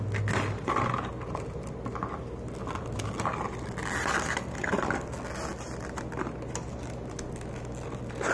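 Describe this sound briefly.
Hands handling Glock magazine parts and plastic packaging on a tabletop.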